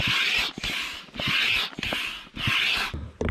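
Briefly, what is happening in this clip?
Hand pump inflating an inflatable stand-up paddle board.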